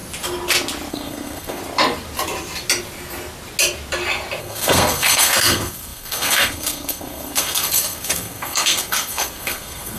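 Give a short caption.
Steel rods, pliers and the steel cone of a metal garden ornament clinking and knocking together on a metal workbench: irregular sharp metallic clinks, some ringing briefly.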